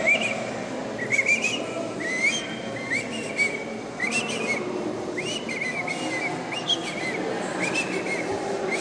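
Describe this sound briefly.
Whistling.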